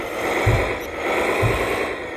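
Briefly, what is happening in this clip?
A 1/14-scale radio-controlled CAT excavator working: its electric drive whines, the pitch wavering up and down as the boom and bucket move, while the bucket digs through sandy soil.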